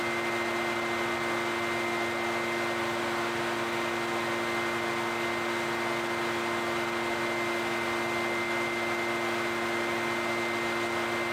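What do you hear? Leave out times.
Echo backpack leaf blower's two-stroke engine running at a steady speed, with a steady whine over the rush of air.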